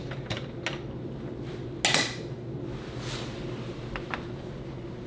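Handling of a Crock-Pot slow cooker's lid and latch clips: a few light clicks and one louder metallic clatter about one and a half seconds in, then quick clicks of its control-panel buttons near the end.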